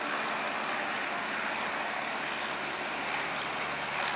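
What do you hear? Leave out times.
A de Havilland Tiger Moth biplane flying past, its propeller and four-cylinder inline engine running steadily.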